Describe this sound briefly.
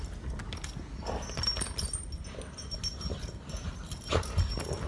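Two lurchers play-fighting in fresh snow: irregular scuffling and soft thuds of paws and bodies in the snow, with brief dog noises now and then.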